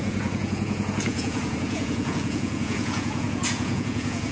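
A small engine running steadily with a fast, even throb, on a concrete-laying site, with a couple of short sharp clicks or scrapes.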